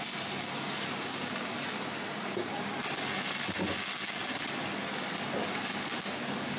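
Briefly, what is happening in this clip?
Aloo paratha cooking on a hot tawa greased with a little ghee.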